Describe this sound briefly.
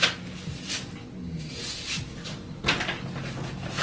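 Several short rustles and knocks of items being handled and packed into a large shopping bag.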